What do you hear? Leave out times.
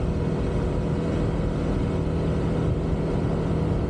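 Honda PCX125 scooter's single-cylinder engine running at a steady speed under wind and road noise, heard from a handlebar-mounted camera.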